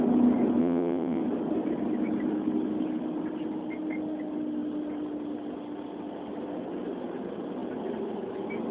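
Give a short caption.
Heavy Volvo truck diesel engines running steadily.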